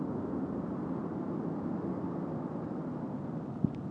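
Outdoor ambient noise, a low steady muffled rumble with faint traffic in it, picked up by a microphone inside the closed ear cup of Harman Kardon FLY ANC headphones with noise cancelling off, so only passive isolation dulls it. A single short thump near the end.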